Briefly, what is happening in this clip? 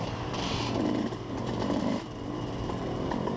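Suzuki RM125 two-stroke dirt bike engine being ridden hard on a rough trail, its pitch rising and falling again and again with throttle and gear changes. A few sharp knocks stand out over the engine.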